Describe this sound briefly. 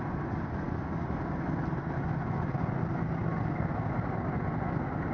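Tegal Bahari passenger train pulling into the station.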